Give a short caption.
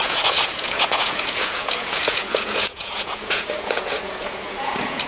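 Horse's hoofbeats on a sand arena surface.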